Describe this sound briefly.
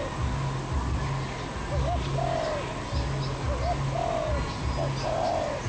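Spotted dove cooing.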